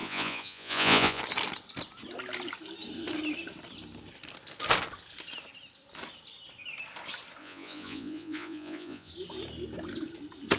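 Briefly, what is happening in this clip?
Small birds chirping in quick repeated trills, with bursts of water splashing a few times as fish are handled in a basin of water.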